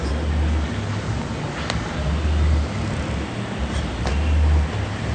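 Wind buffeting the camera's microphone in gusts, a low rumble that swells and drops every second or two.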